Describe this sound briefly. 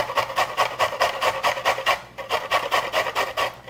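Carrot being grated on a stainless steel box grater.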